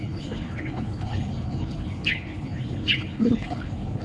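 Two short high chirps a little under a second apart, each falling in pitch, followed by a brief lower squeak, over a faint outdoor background.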